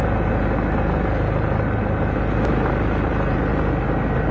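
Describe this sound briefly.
Steady engine noise heard from on board an aircraft filming from the air: a deep, even rumble with a thin high whine held over it.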